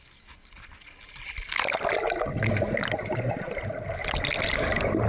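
Water splashing and churning around a waterproofed action camera as it goes under the surface about one and a half seconds in: a sudden loud rush with a low muffled rumble and many small clicks from bubbles. Before that there are only faint pool sounds.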